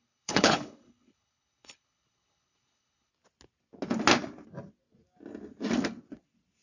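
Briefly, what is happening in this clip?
Slams of plastic wrestling action figures in a toy ring.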